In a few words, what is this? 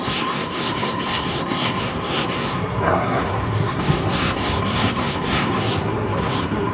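wire brush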